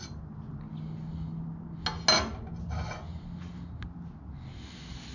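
Handling noises of a square being moved and set on the table saw: scattered light clicks, one sharp clack near the middle, then scraping and rubbing as it is slid into place.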